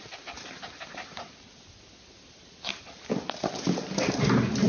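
Jack Russell terriers playing: light clicks and scuffles at first, then from about three seconds in a louder burst of scuffling and panting.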